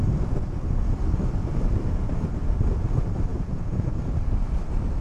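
Wind buffeting the helmet or camera microphone on a Ducati Monster motorcycle at highway speed, a loud steady low rumble with the bike's running noise mixed in.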